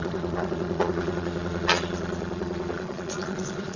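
Steady low motor hum with a faint fast crackle, and two small clicks about one and two seconds in.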